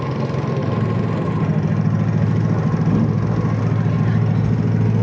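Monster truck's engine idling steadily.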